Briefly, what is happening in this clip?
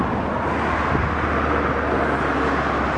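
Airbus A340-600's four Rolls-Royce Trent 500 turbofan engines on final approach to land.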